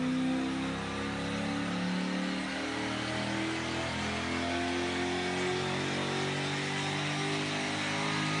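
Corvette Grand Sport's LS3 V8, fitted with Kooks headers, a catless X-pipe and Borla exhaust, making a wide-open dyno pull. Its pitch climbs steadily, dips briefly about one and a half seconds in, climbs again, and lets off near the end.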